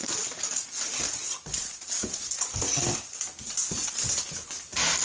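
Footsteps going down a flight of stairs: irregular soft thumps, with the recording device rubbing and rustling against a T-shirt. A louder rush of rubbing noise comes near the end.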